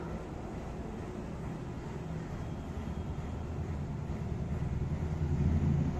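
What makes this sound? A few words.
vehicle engine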